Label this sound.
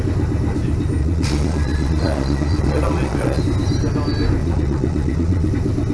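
train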